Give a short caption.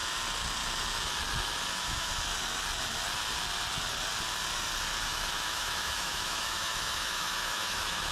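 AUTDER 6-inch cordless mini chainsaw with a brushless motor cutting through a tree limb: a steady high-pitched motor whine with the chain rasping through the wood.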